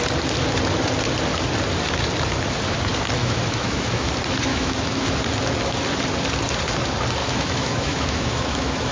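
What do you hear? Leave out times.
Steady rain falling on trees and leaf litter, with many scattered drops ticking individually.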